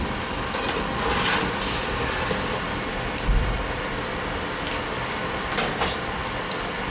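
Countertop air fryer oven running with a steady fan whir, broken by a few light clicks and a soft low thump about halfway through.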